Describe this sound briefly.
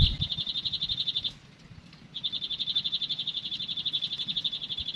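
A small animal's high, fast-pulsed trill.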